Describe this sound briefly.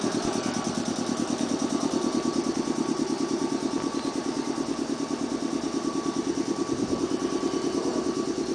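JR West 105 series electric train standing at the platform, its under-floor auxiliary machinery running with a steady whine.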